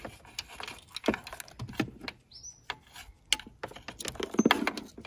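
Irregular clicks, taps and rustling from a loose wiring harness with plastic connectors being handled and moved around a car's engine bay, with a louder clatter about three-quarters of the way through and one brief high chirp near the middle.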